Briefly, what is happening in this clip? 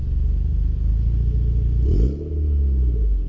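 Mitsubishi Lancer Evolution X's turbocharged 2.0-litre four-cylinder running through a MagnaFlow exhaust with a test pipe, revving and accelerating hard.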